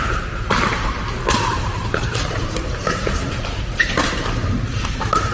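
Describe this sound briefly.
Pickleball rally.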